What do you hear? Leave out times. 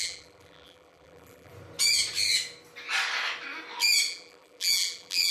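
White cockatoo screeching over and over.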